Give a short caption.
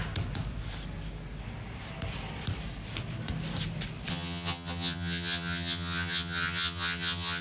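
Hands handling and working small building materials, with irregular scratching, rubbing and light taps.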